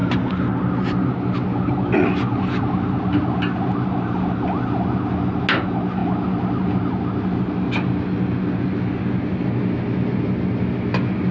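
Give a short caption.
A steady machine hum made of several low, even tones, with scattered light clicks and knocks from time to time.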